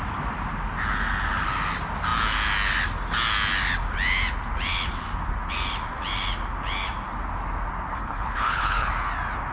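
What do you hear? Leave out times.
A crow cawing: a run of harsh calls, the first few longer.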